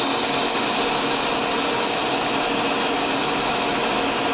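TIG welding arc burning steadily as the torch is worked slowly along a fillet weld around a tank fitting, giving an even, unbroken hiss.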